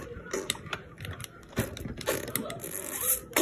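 A jointed plastic action figure being handled and posed, its limb joints giving scattered, irregular clicks, creaks and scrapes. The joints are squeaky.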